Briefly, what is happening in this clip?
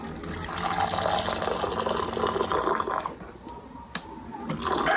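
Hot water running from an airpot dispenser into a glass mug over tea leaves, in two spells with a short break in between.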